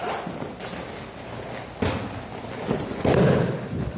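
Bodies thudding onto padded mats as attackers are thrown and take their falls, with feet pounding across the mat. There is a heavy thud about two seconds in, and the loudest impact comes about three and a quarter seconds in.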